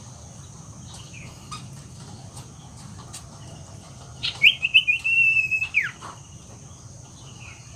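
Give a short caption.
Caged common iora singing vigorously in separate bursts of sharp chirps and whistled phrases.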